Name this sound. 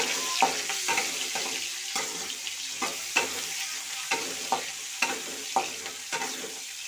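frying food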